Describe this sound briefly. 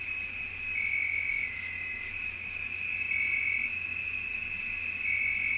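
Crickets chirping in a steady high trill.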